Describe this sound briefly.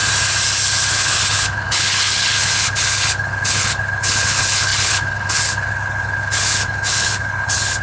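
Airbrush spraying paint onto a small model part.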